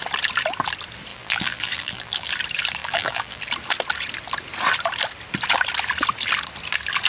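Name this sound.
water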